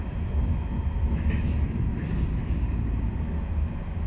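Interior running noise of an SMRT C151 metro train in motion: a steady low rumble of the car and its wheels on the rails, heard from inside the carriage.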